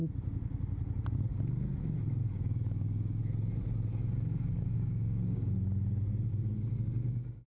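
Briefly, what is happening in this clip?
Suzuki Gladius 400 V-twin motorcycle engine running at low road speed, its note rising and falling a little with the throttle.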